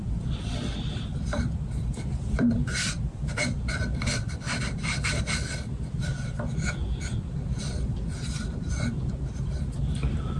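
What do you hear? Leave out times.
Wood lathe turning a walnut and cherry bowl.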